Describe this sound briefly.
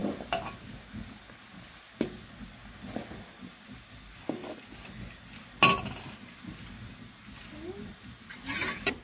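A utensil stirring and clinking against a cooking pot, with irregular knocks and scrapes of cookware.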